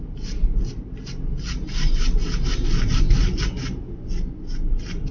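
Shaving brush working foam lather over a stubbled cheek and chin: a quick, repeated bristly swishing, several short strokes a second.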